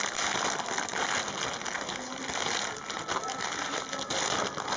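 Thin plastic packaging crinkling and crackling as hands handle and open a trading-card sachet, with one sharp click about half a second in.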